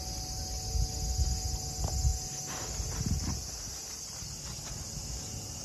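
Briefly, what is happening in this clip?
Outdoor ambience.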